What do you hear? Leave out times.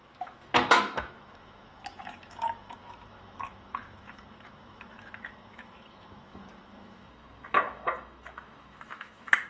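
Water poured from a large plastic water bottle into a small plastic spray bottle, with scattered knocks and clicks of plastic bottles and caps being handled and set down.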